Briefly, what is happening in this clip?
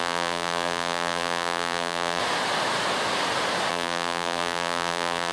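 Steady rush of the James River's rapids in flood, brown whitewater pouring over and around drowned rocks and trees.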